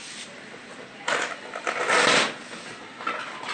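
Cardboard toy box and its plastic packaging being handled and opened by hand: rustling and scraping, with one louder, sharp noise a little under two and a half seconds in.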